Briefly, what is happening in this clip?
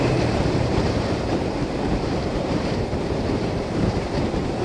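Motorcycle riding at highway speed: a constant rush of wind and road noise.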